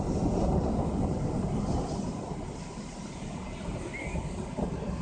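Thunder rumbling after a nearby lightning strike: a loud, deep, rolling rumble that eases off a little about halfway through.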